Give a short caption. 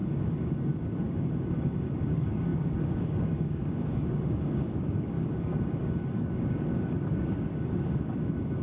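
Boeing 737-800 cabin noise heard from a seat over the wing: the CFM56-7B turbofans and the airflow make a steady low drone with a faint high whine over it, the engines at climb thrust.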